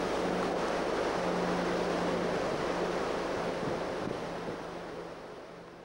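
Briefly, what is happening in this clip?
Wind blowing across a camcorder microphone in open country.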